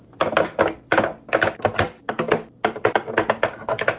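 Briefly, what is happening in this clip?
Glass spice jars with bamboo lids set one after another onto a bamboo tiered spice-rack insert in a drawer.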